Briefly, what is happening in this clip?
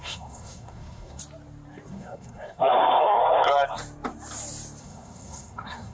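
Police portable radio.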